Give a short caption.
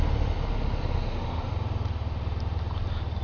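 Motorcycle engine running with road and wind noise, heard from on the bike as it rides at town speed.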